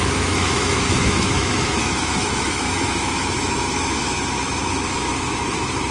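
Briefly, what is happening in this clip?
Kubota M6040SU tractor's four-cylinder diesel engine running under load as it drives a rear rotary tiller through a flooded rice paddy, the blades churning wet mud and water.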